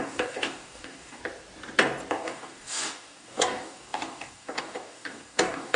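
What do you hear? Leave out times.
Irregular clicks, rattles and scrapes of metal parts on a Chicago Electric 10-inch table saw being handled and adjusted by hand, with several louder clattering bursts.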